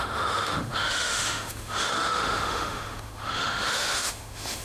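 A man breathing audibly: four long breaths of about a second each, with short gaps between them.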